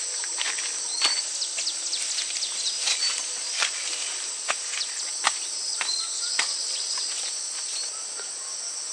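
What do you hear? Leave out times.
Steady high-pitched drone of insects.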